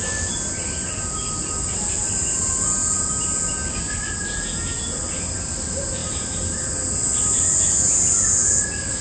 in the Park, Birds and insects
Zoom H2n MS+XY
Hualien County, Taiwan, August 2014